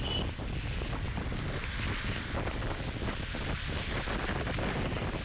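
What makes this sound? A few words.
wind noise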